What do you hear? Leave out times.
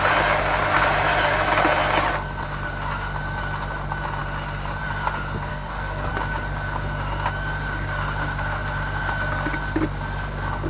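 Two portable battery-powered electric coffee grinders grinding beans together.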